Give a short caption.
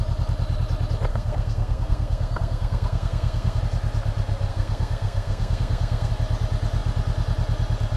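Honda CB500X's parallel-twin engine ticking over at low revs with a steady, even pulsing beat as the motorcycle creeps along at walking pace.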